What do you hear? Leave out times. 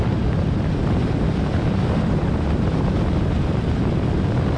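Heavy wind rush on the microphone over the low, steady drone of a Harley-Davidson Sportster XL1200R's V-twin engine cruising at a constant speed, with no change in revs.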